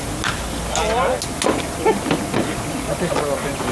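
A pitched baseball popping into the catcher's mitt about half a second in, followed by a few more sharp clicks, the loudest a second later, over faint distant voices of players and spectators.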